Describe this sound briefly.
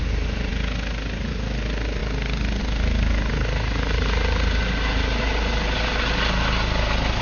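Airbus H135 (EC 135 P2) rescue helicopter running on the ground with its main rotor turning: a steady deep rotor beat under turbine whine.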